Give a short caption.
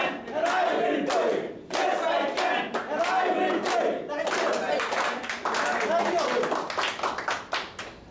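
A group of people shouting a chant in unison several times.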